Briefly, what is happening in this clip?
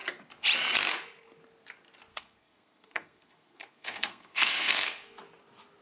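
Mechanical tool work on a motorcycle engine's top end.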